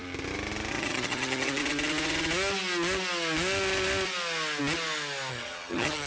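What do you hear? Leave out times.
Recorded motorcycle engines revving over and over, each rev falling away in pitch.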